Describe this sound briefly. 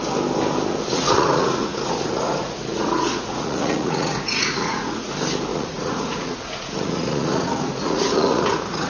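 Sphynx cat purring steadily and continuously, close up.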